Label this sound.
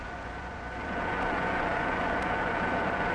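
turret lathe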